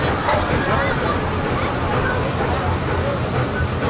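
Steady low rumble of a paddle-wheel riverboat under way, with faint chatter of passengers on board and a single light click about half a second in.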